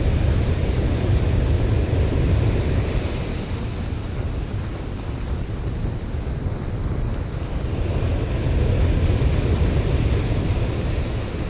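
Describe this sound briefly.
Ocean surf breaking and washing up a sandy beach, with wind buffeting the microphone in a steady low rumble.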